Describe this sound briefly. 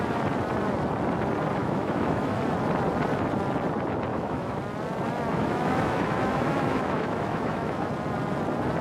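Parrot Disco fixed-wing drone's electric motor and rear pusher propeller whining in flight over a steady rush of air noise. The pitch wavers slightly.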